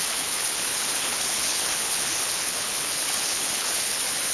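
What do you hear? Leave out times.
Dry-ice blasting nozzle's compressed-air jet hissing loudly and steadily without a break.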